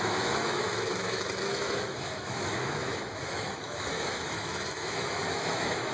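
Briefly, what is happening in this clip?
Several demolition derby cars' engines running and revving, over a loud, even din.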